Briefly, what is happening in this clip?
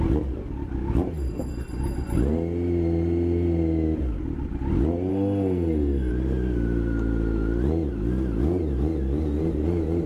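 Kawasaki Z900's inline-four engine revving as the bike is ridden, its pitch rising and falling again and again with the throttle over a steady low rumble.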